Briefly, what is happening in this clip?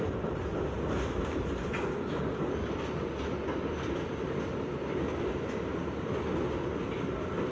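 R62A subway car running through a tunnel at speed, heard from inside the car: a steady rumble of wheels and running gear, with wheels clicking over rail joints and a few louder knocks.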